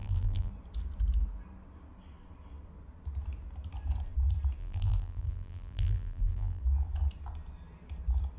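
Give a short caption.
Computer keyboard keystrokes and mouse clicks: irregular, sharp taps, with dull low thumps from the keys and desk.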